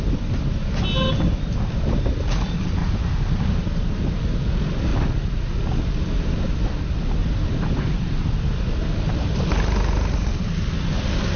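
Steady wind rumble on the camera's microphone from riding an electric scooter through city traffic, with a brief car horn toot about a second in.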